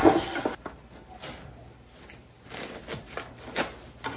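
A knock as a heavy wooden cutting board is set down on a stone countertop, then faint rustling and small clicks of a cotton cloth being folded back from bread rolls on the board.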